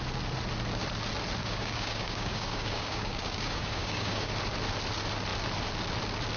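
Heavy rain falling on a moving car's windshield and roof, heard from inside the cabin as a steady, even rush over the car's constant low hum.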